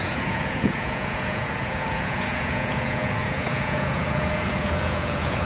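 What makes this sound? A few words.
traffic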